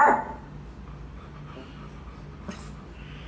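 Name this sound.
puppy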